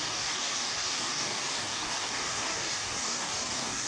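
A small mountain stream flowing, a steady, even rush of water.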